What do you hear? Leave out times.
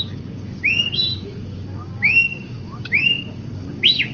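A sheepdog handler's whistle.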